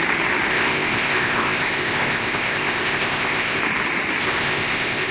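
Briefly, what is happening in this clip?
Heavy rain falling, a steady dense hiss that neither builds nor fades.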